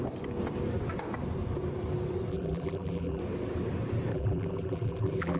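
Emery Thompson 12NW 12-quart batch ice cream freezer running loudly and steadily with a low hum, its dasher turning while a batch is drawn off into a container. A few light knocks sound near the start and again near the end.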